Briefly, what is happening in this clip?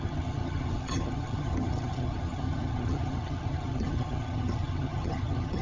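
A metal fork clinking and scraping against a plate while noodles are picked up, about six short sharp clicks.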